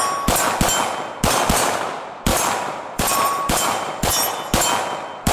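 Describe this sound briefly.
A fast string of about fifteen pistol shots from a red-dot-equipped Glock, with steel targets ringing after several hits.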